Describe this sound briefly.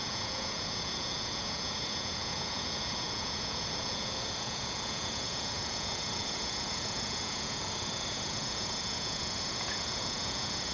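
Steady chorus of night-singing crickets and katydids: several constant high trills layered together, one of them a fast, even pulsing buzz above the rest.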